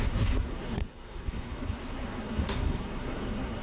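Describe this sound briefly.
Chewing and mouth sounds of someone eating a burger, over a steady mechanical hum in the room. A few sharp knocks.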